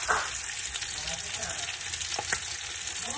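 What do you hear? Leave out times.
Food frying in a pan: a steady sizzle with fine crackles and pops throughout. Faint, distant voices come in now and then.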